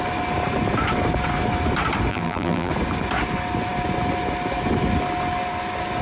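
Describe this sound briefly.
Boat engine running under wind noise on the microphone.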